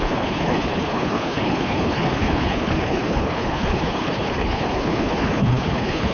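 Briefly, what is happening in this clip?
Steady rushing noise of water at a canal sluice weir, mixed with wind on the microphone.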